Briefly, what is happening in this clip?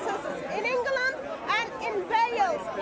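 People talking, several voices at once.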